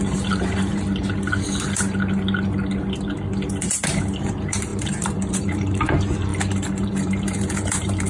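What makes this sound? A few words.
sink tap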